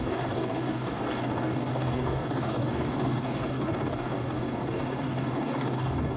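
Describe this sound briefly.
Military helicopter running loud and steady.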